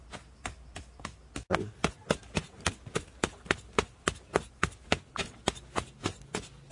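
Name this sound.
hand tool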